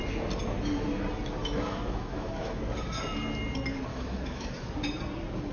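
Spoon and fork clinking against plates a few times during a meal, scattered sharp clinks over a steady low background hum.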